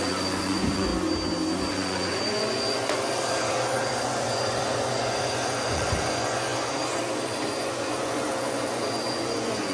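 Upright vacuum cleaner running steadily as it is pushed over carpet, its motor tone shifting slightly with the strokes. A single sharp click comes about two and a half seconds in.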